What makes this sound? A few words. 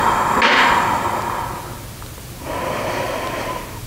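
breathing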